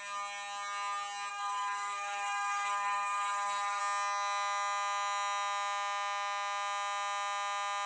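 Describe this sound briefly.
A pull station's handle clicks as it is pulled.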